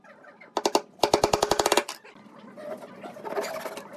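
A fast, even run of sharp clicks, about ten a second, lasting about a second, then a handsaw starting to rasp through pine dowel near the end.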